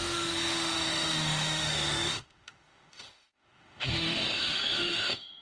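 Cordless power tools driving a screw into a steel lawn tractor pulley: an impact driver runs steadily for about two and a half seconds, then, after a pause, a cordless drill runs for about a second and a half.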